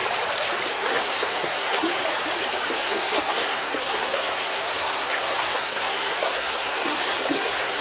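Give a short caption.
Running water, like a small stream: a steady, even rush with no breaks.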